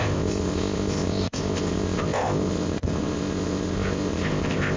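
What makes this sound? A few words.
electrical hum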